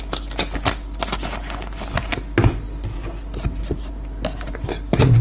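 Trading cards and packs being handled on a table: scattered light clicks and taps, with a faint steady hum underneath.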